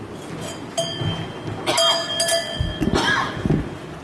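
Knocks and heavy low thumps picked up by the podium microphone as it is handled and people move about the stage, with a short ringing clink about two seconds in.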